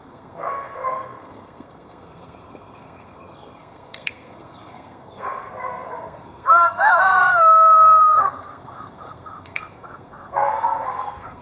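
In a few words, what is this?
rooster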